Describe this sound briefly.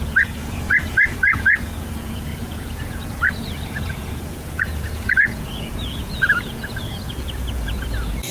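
Wild birds calling in short, clipped chirps, some single and some in quick runs of three or four.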